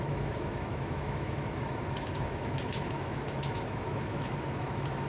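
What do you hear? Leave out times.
Pot of green beans simmering on the stove: a steady low hiss and hum with scattered soft pops and clicks.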